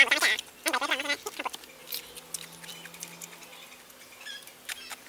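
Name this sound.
chewing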